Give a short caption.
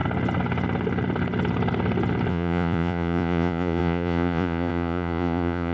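Mil Mi-171Sh twin-turboshaft transport helicopter flying low overhead.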